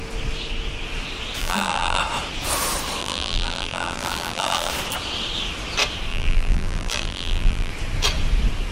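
A young man's sharp, ragged gasps about one to four and a half seconds in, followed by slow single ticks of a pocket watch, roughly one a second, over a low rumble.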